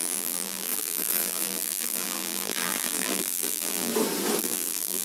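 Hands handling a smartphone and its clear plastic back cover: scattered light plastic clicks and taps, with a stretch of rustling about five seconds in.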